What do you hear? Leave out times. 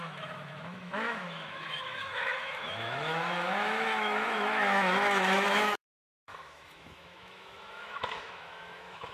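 Rally cars running a tarmac stage at full effort. First a car accelerates hard, its engine revving up repeatedly through the gears. After a break, a Lancia Delta Integrale comes nearer, its engine revving and lifting off with sharp pops and crackles from the exhaust.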